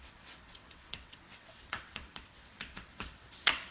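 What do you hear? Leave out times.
Small plastic spoon tapping and scraping against a ceramic bowl while mashing avocado.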